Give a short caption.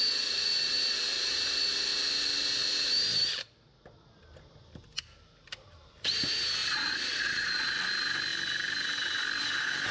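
Makita 18V cordless drill running steadily under load as it drills out a broken bolt in a lawn mower blade spindle.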